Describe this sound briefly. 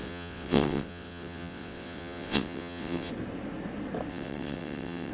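Four-wheel drive's engine idling, heard from inside the cab.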